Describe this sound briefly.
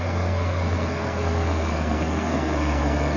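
Diesel dump truck engines labouring up a steep climb in low gear as the trucks pass close.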